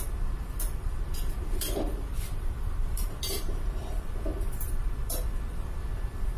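Metal tongs clicking and clinking against a tawa and gas-burner grate in about a dozen irregular sharp ticks, while a bajra roti is turned and lifted onto the open flame, over a steady low rumble.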